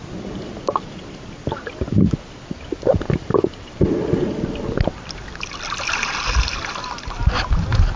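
Sound picked up by a camera held underwater: scattered muffled knocks and clicks from water moving around it and from handling, with gurgles and a soft hiss around six to seven seconds in.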